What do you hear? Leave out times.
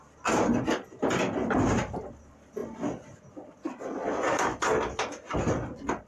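A 1977 Ford F-350's sheet-metal hood being dragged and shifted across the truck's front end.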